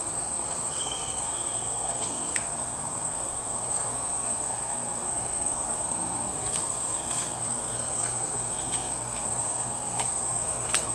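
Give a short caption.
Insects droning steadily at a high pitch.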